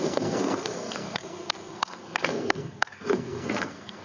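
Skateboard wheels rolling on a concrete bank, with a run of sharp clacks and knocks from the board, among them the pop and landing of an ollie over the gap.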